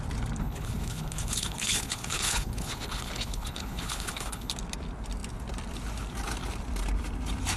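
Eating sounds from crispy fast food: scattered crunching and crinkling from a fried chicken sandwich and its wrapper, a cluster of sharp crunches about one and a half to two and a half seconds in.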